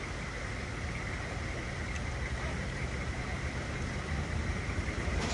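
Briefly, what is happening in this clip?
Military Humvee engines running steadily in a flooded river, under load as they pull a cargo truck through the water, over the noise of flowing water and a thin, steady high-pitched tone.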